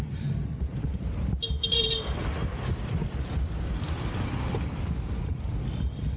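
A short vehicle horn toot about one and a half seconds in, over a steady low rumble of wind on the microphone of a bicycle climbing slowly.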